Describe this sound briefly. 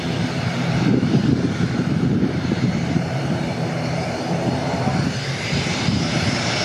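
ATR 72 twin-turboprop airliner on its takeoff run, its engines spooling up to takeoff power.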